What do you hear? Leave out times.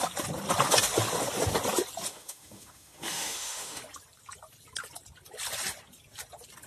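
Splashing water as a hooked skipjack tuna is hauled up to the side of the boat on a handline.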